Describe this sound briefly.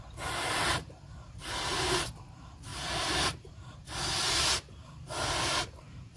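A balloon being blown up by mouth.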